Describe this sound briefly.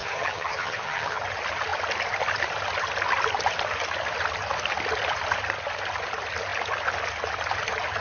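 Running, trickling water like a stream, a steady rush full of small crackles and splashes.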